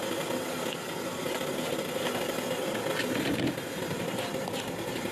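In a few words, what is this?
spoon scraping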